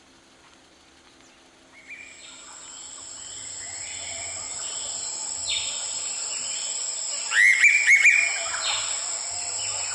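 Bush bird chorus that fades in about one and a half seconds in: scattered bird calls over a steady high-pitched drone, with a run of four loud, quick calls about seven and a half seconds in.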